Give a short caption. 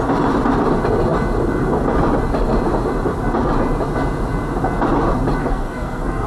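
Double-stack intermodal freight train passing over a grade crossing: a steady rumble of steel wheels on rail.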